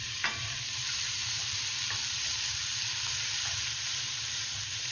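Chopped tomatoes, onions and green chillies sizzling in hot oil in a stainless steel pot, cooked down into a soft masala base, while a wooden spoon stirs them. There is a steady frying hiss with a few light knocks of the spoon against the pot.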